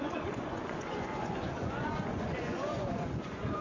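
Stadium crowd noise: many indistinct voices talking and calling out at once, with a few raised calls.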